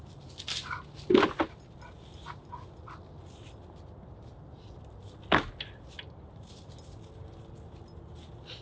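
Log rounds being set down on a woodpile: a few sharp wooden knocks, the loudest about a second in and another about five seconds in, with light rustling and clicks in between.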